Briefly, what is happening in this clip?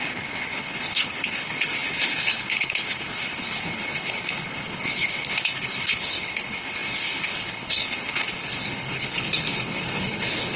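Scattered sharp clicks and small clinks as gloved hands work on the headlight of a Honda Super Cub 110 Pro to change its halogen bulb.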